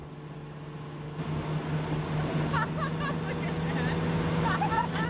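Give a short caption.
Motorboat engine running at speed while towing, with wind buffeting the microphone and wake water rushing.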